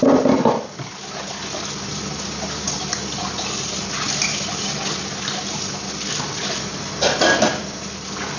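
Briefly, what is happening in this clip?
Tap water running steadily into a kitchen sink while dishes are washed, with scattered clanks of a ceramic dish and stainless steel pots and a lid knocking in the sink.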